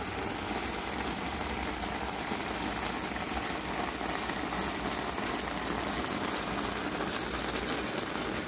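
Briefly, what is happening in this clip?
Chicken breasts, bell peppers and cherry tomatoes cooking in a stainless steel skillet, their juices sizzling with a steady, even hiss.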